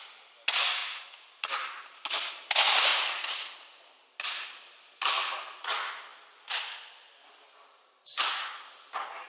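Basketball being dribbled on a wooden gym floor: sharp slapping bounces, irregular and roughly one a second, each trailing a long echo in the hall.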